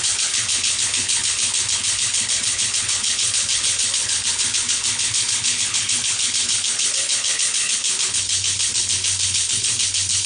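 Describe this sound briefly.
Tattoo-removal laser firing a steady, even train of sharp snapping pulses against the skin.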